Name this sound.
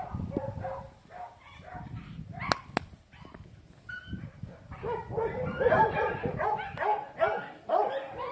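dog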